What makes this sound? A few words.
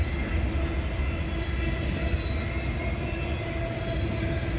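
freight train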